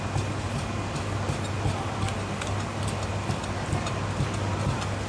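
Cleaver slicing marinated beef tripe on a wooden chopping block: a run of light, quick knocks of the blade on the wood, with a steady low hum underneath.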